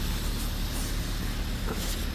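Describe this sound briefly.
Diesel multiple-unit train engine running at the crossing.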